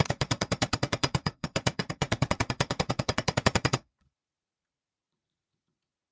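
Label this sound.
hammer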